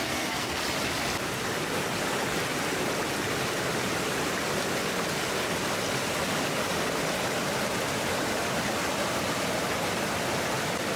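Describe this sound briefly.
Hot oil sizzling steadily around a whole chicken frying in a pan.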